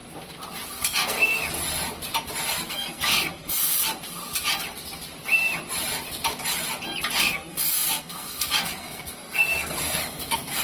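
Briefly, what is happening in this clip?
Automatic multi-head wire soldering machine running through its cycle.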